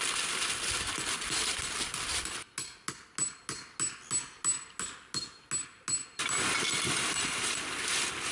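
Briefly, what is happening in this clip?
Tent pegs being hammered into the ground.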